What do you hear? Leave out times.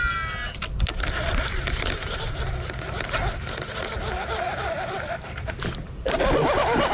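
A cast with a baitcasting reel.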